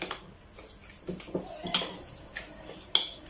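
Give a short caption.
A utensil clinking and scraping against a glass mixing bowl as a marinade is stirred: a string of irregular sharp clinks.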